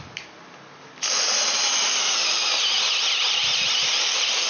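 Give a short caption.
Mollar MLR-CID20500-U 18 V cordless hammer drill with a brushed motor, on low speed, boring a 40 mm auger bit into a wooden block.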